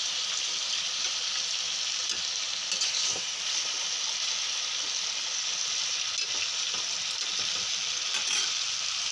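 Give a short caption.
Chicken and potato curry masala sizzling in a frying pan while a spatula stirs and scrapes it, with scattered clicks of the spatula against the pan.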